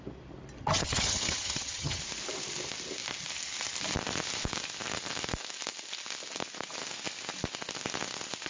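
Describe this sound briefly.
Diced onion and green pepper frying in hot oil in a nonstick skillet, a steady sizzle with many small crackles, stirred with a wooden spoon.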